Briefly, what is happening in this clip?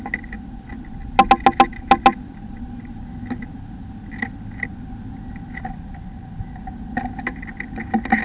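A blue tit inside a wooden nest box, heard close up.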